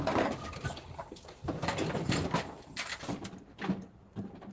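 Kitchen clatter at a food stall: an irregular run of knocks and clinks of dishes and utensils being handled, busiest in the first second and again from just under two seconds in to about three and a half seconds.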